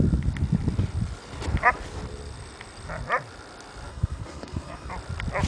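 Close rumbling and rubbing noise against the microphone, then a dog gives short high yips, twice about a second and a half apart and once more faintly near the end.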